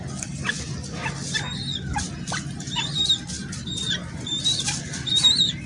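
Grey francolin giving a string of short, high chirps from about one and a half seconds in, with brief rustles of dry straw as it moves. A steady low hum runs underneath.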